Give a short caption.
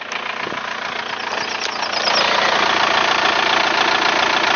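Audi A6's 1.9 TDI four-cylinder turbodiesel engine running.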